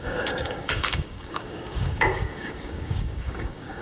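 Light clicks and taps of metal brake-shoe hardware being handled and fitted by hand, with two sharp clicks close together about a second in.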